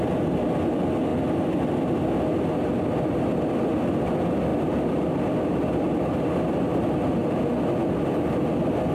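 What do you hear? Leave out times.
Steady in-flight drone of a KC-135 Stratotanker heard from inside the aircraft: engine and airflow noise at an even level throughout.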